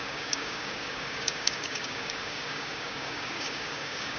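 Boye aluminum double-pointed knitting needles clicking lightly against each other as stitches are knitted. There are a few faint, irregular clicks, most of them bunched together a little before the middle, over a low hiss.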